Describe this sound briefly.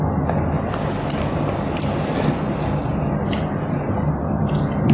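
Eating by hand: fingers working and squishing rice on a plate, with small wet clicks and smacks of chewing over a steady low hum.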